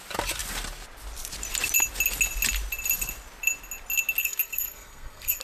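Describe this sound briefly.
Irregular crunches and knocks.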